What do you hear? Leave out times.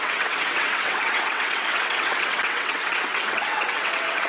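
Audience applauding steadily after a marimba piece, with a few short voices rising over the clapping.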